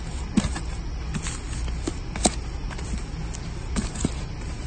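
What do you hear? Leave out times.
Vinyl LP record jackets, several in plastic sleeves, being flipped through by hand in a rack: irregular clicks and taps as the sleeves knock against one another, over a steady low hum.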